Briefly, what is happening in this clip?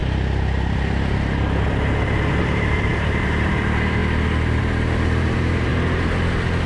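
Go-kart engine running steadily at speed, its pitch rising and falling a little, heard from a helmet-mounted camera with rushing wind noise over it.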